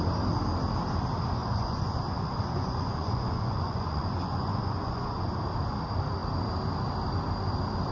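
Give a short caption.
Outdoor park ambience: a steady low rumble of distant traffic under a constant thin, high insect whine, with faint high chirps now and then.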